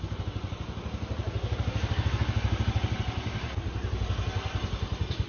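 Motorcycle engine running at low road speed, with a rapid, even pulsing beat that grows louder about one and a half seconds in.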